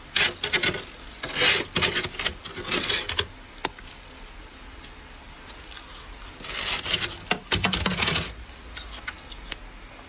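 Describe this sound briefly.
Metal spoon scraping thick frost off a freezer's walls and floor, in runs of quick rasping strokes with short pauses between them.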